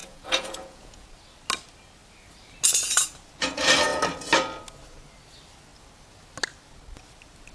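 Metal clanks and scrapes on a wood-fired stove's metal top: the stove's lid rings knocked about with a lid hook and a metal frying pan slid across the stovetop over the firehole. A few separate clanks, with the longest scrape about three and a half seconds in.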